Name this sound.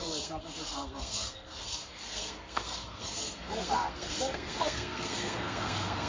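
wood rasping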